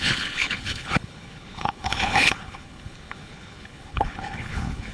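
Splashing and rustle as a hooked coho salmon thrashes at the surface, then scraping and handling noises with a few sharp clicks as the landed fish is held.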